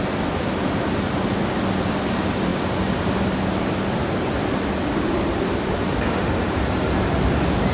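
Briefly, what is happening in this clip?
New York City Subway train running along a station platform.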